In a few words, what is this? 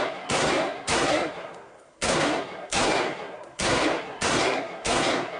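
rifle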